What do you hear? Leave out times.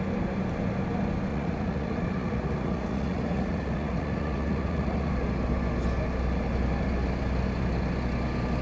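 Fire engine's diesel engine running steadily at idle, with a low hum throughout.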